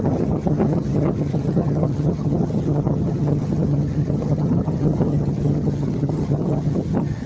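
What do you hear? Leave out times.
Low-pitched wind noise buffeting the microphone, starting and stopping abruptly.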